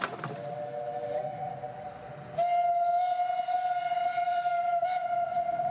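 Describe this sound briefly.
Narrow-gauge steam locomotive whistles blowing long blasts.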